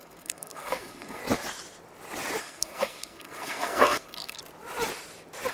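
Litter being picked up with a hand-held litter picker and dropped into a plastic bin bag: irregular crinkling and rustling of plastic with short clacks, the loudest about four seconds in.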